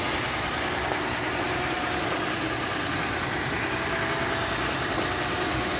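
A vehicle engine idling steadily: an even low rumble with a hiss over it.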